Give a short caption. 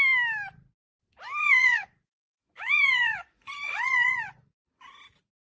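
Domestic cat meowing repeatedly, about seven meows in a row with short pauses between them.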